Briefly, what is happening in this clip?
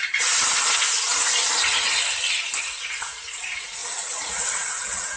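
Scattered pops of mustard seeds in hot oil.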